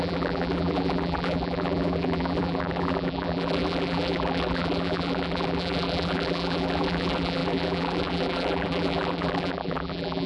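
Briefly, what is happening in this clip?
Helicopter hovering overhead.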